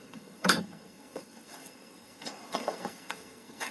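Chainsaw guide bar being handled and fitted onto the saw's bar studs: one sharp metal knock well under a second in, then a few lighter clicks and handling noises.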